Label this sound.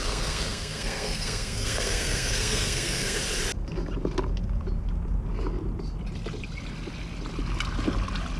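hose spray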